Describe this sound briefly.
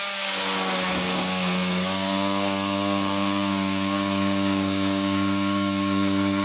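Cordless oscillating multi-tool cutting a rectangular opening in a wooden cabin panel.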